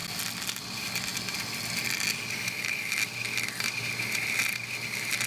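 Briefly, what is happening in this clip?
Portable EDM machine's electrode spark-eroding a broken steel tap under flowing coolant water: a dense, rapid crackling with a steady high whine.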